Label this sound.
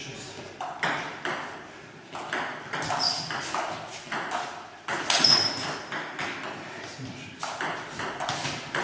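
table tennis ball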